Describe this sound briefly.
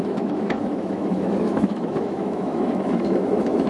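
Ridable miniature railway train rolling along the track, its steel wheels giving a steady rumble with a few faint clicks over rail joints.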